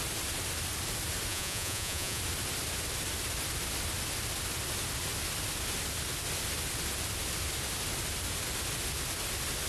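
Large waterfall in heavy flow, a steady rush of falling water that fades out near the end.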